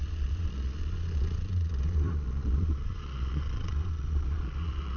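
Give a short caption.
Stels Guepard 850 ATV engine running steadily, a low rumble throughout.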